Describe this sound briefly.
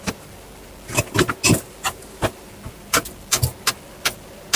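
Side cutters snipping off the excess leads of freshly soldered transistors on a circuit board.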